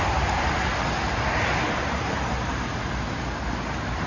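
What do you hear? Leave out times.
City street ambience: a steady low traffic rumble.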